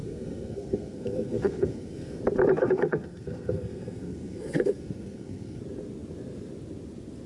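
Fishing gear knocking and clicking on a kayak as a rod is grabbed: a few sharp knocks about a second in, a quick rattling run of clicks about two and a half seconds in (the loudest), and another short clatter near five seconds, over a steady low background hiss.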